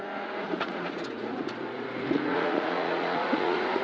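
Mini Cooper rally car's engine heard from inside the cabin, accelerating hard through the gears. Its pitch climbs and then drops at two upshifts, about halfway through and near the end, and the engine grows louder after the first.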